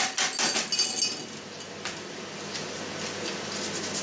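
Four quick knocks of a cheese mould against a metal tray, with a short metallic ring after them, as the mould is knocked to free the pressed cheese head inside.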